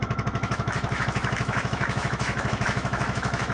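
Outrigger boat's engine running steadily with a rapid, even putter. A rushing hiss joins about half a second in.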